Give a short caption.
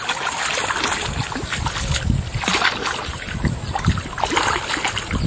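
A hooked fish thrashing in shallow muddy water as it is played and hauled out on a bamboo pole line: repeated irregular splashes.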